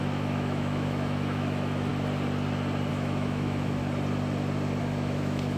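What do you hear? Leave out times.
Steady low hum of an electric motor, several fixed pitches held together, with a faint even hiss over it.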